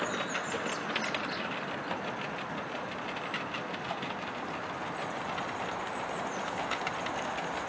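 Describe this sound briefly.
Accucraft Hunslet 16 mm live-steam locomotive running slowly, with a steady soft chuffing and the light clicking and rattle of its goods wagons rolling over the track.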